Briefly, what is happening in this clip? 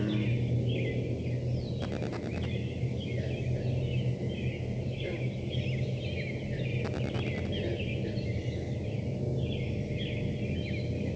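Steady low buzzing hum of a metal-casting plant's machinery running at a distance.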